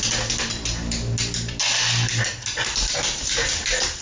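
A dog vocalizing in a low, drawn-out groan. About one and a half seconds in, a rustling clatter starts and runs on alongside it.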